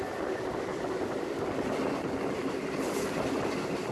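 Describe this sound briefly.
CBTU Série 900 electric multiple unit running along the line, its wheels clacking over the rail joints under a steady rumble.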